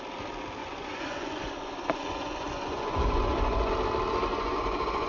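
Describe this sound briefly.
Electric motor and geared drivetrain of a Boom Racing BRX01 Toyota Land Cruiser LC70 1/10-scale RC crawler whining as it drives.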